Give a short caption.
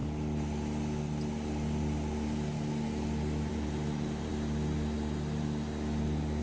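The Tecnam P2006T's twin Rotax 912 piston engines and propellers, heard inside the cockpit in flight as a steady drone.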